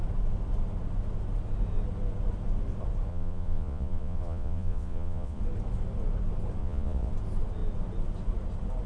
Le Trait, France - Bus transportation
A bus transportation from Caudebec to Le Trait.